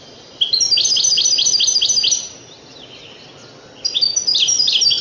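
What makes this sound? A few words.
goldfinch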